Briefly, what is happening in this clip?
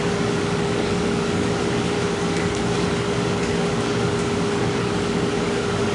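Steady machine hum with one held mid-pitched tone, unchanging throughout.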